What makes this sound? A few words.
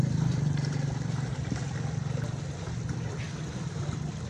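engine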